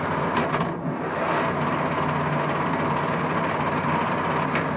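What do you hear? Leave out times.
Axelson 24-speed geared lathe headstock running at about 150 RPM, a steady gear whine and hum, as its spindle is thrown between forward and reverse through the reversing clutch.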